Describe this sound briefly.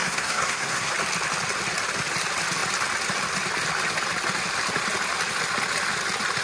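Small waterfall: a thin stream pouring down a mossy rock face and splashing into a shallow pool, a steady rush of water.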